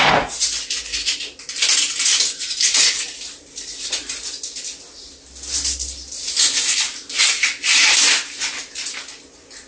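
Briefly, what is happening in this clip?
A large onion being cut and peeled on a cutting board.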